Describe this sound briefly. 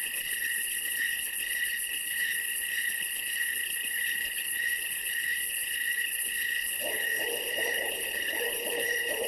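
Night ambience.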